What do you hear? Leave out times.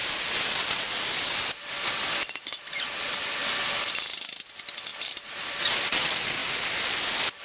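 MIG welder running a hot spray-transfer arc on thick steel plate.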